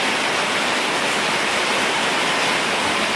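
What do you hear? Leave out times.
Steady, even rushing noise, like rain or running water, holding at one level throughout with no distinct knocks or voices.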